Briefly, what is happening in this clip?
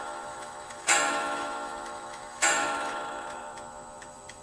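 Black Forest frame clock with a Glatz movement ticking steadily.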